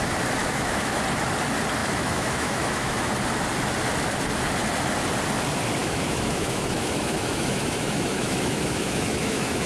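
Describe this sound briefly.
Mountain stream rushing over rocks close by, a loud steady rush of water.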